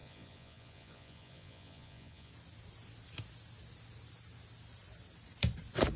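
Steady, high-pitched chorus of insects, a continuous shrill buzz in two pitch bands. It is broken by a few sharp clicks about a second before the end.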